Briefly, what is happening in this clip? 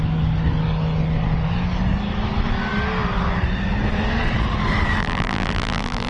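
Turbo-diesel drag racing truck engine running hard under load.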